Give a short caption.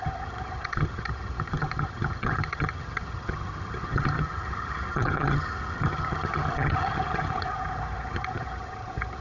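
Motorcycle rolling slowly over cracked pavement and a broken curb, its engine a faint steady hum under clusters of knocks and rattles as it jolts over the bumps.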